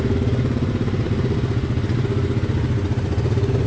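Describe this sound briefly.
ATV engine running steadily, close up, with an even pitch throughout.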